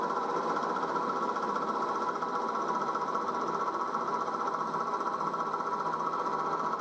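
1938 Bridgeport M-head milling machine running, its end mill cutting metal steadily as it traces around a cylinder block profile under flood coolant. This is a roughing pass about 100 thou (2.5 mm) deep that leaves about 3 thou of metal for the finishing cut.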